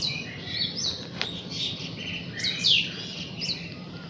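Birds chirping in the background: many short, quick falling chirps through the whole stretch, with one sharp click about one and a half seconds in.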